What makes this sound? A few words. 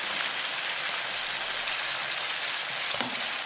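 frying pan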